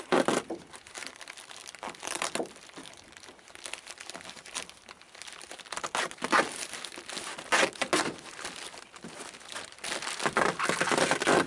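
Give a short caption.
Plastic jacket of a 6-inch insulated flexible duct crinkling and crackling under the hands as duct tape is pulled off the roll and pressed around it, in irregular bursts.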